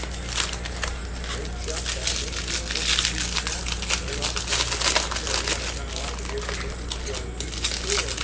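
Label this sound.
card pack wrapper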